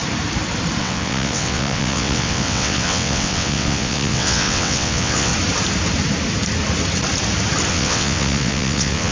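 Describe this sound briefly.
Steady wind rumbling on the microphone, with a fainter hiss above it and a few faint small clicks or splashes.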